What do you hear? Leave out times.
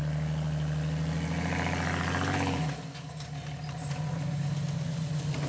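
Off-road crawler engines working on a steep dirt climb.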